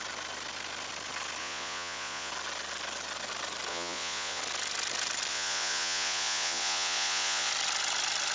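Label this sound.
tractor engine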